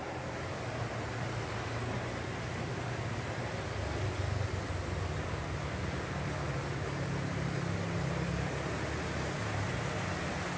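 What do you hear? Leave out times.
Steady rushing of a fast-flowing creek, with a low rumble underneath.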